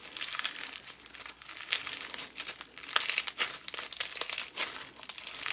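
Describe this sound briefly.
Floam slime packed with mixed-size foam beads being squeezed, stretched and folded by hand, giving a dense, irregular crunching crackle with bubble pops.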